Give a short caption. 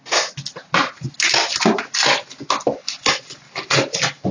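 Plastic and foil trading-card packaging crinkling and tearing in irregular bursts as a card box and its pack are unwrapped by hand.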